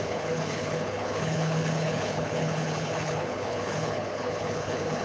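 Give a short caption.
Wood lathe running steadily while a long hand chisel cuts into a spinning wooden charpai leg: a constant motor hum under the hiss of the tool shaving the wood.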